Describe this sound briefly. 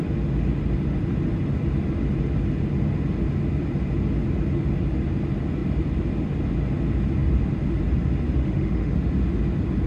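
Boeing 737-800's CFM56-7B jet engines at taxi power, heard from inside the cabin. A steady low rumble with a faint high whine held at one pitch.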